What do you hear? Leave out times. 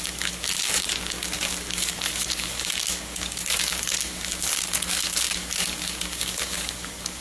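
Thin plastic catheter sleeve crinkling and rustling as gloved hands peel it back and pull it off a Foley catheter, in a run of irregular crackles.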